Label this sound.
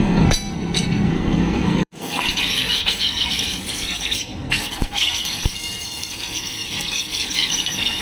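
metal parts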